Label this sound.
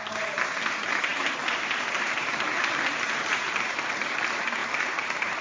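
audience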